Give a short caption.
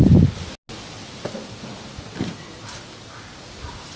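Someone eating a ripe mango close to the microphone, with faint short mouth sounds from biting and sucking the flesh over a steady soft outdoor hiss of rustling leaves.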